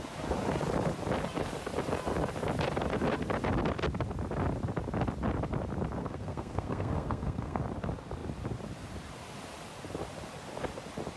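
Large wind-driven storm waves of Lake Superior crashing and surging up a sand beach, with strong gusts buffeting the microphone. The wind noise eases over the last few seconds.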